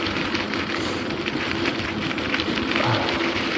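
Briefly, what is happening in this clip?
Bicycle tyres rolling over a gravel path: a steady crackling crunch.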